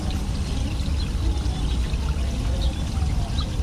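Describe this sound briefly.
Steady background of running, pouring water over a low rumble, with short faint high chirps now and then.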